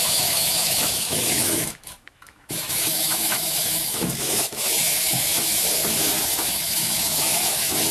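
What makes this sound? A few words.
toy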